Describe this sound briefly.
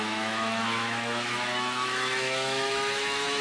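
2.5-litre Millington Diamond four-cylinder race engine on a dyno under ECU mapping.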